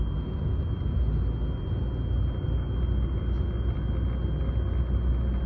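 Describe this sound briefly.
Car driving through a strong sandstorm wind, heard from inside the cabin: a loud, steady low rumble of road and wind noise that swells and eases, with a faint steady high-pitched tone running under it.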